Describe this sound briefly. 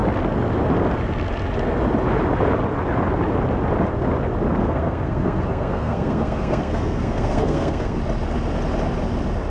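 Motorcycle engine running as the bike rides along a dirt track, mixed with wind rushing over the microphone.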